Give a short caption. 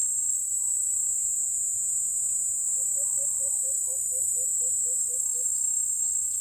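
Steady, high-pitched chorus of insects.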